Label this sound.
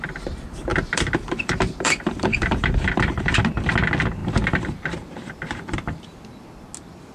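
screwdriver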